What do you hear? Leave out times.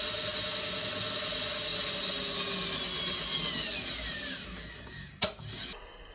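Small DC motor driving a 3D-printed PLA herringbone gearbox, a steady whirring whine.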